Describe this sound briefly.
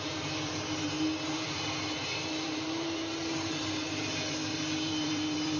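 Benchtop table saw running with a steady motor hum and spinning blade, holding an even pitch throughout.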